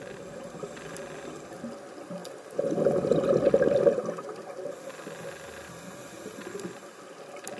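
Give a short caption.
A scuba diver breathing through a regulator underwater. Each inhalation is a thin high hiss, and each exhalation is a loud rush of bubbles.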